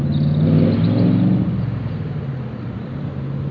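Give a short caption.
Sports car engine passing by.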